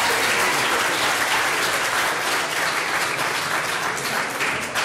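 Congregation applauding loudly, a dense patter of many hands clapping that begins to die down near the end.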